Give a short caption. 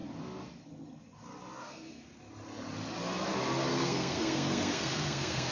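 Small engines of a quad and pitbikes running and revving, in several cut-together clips.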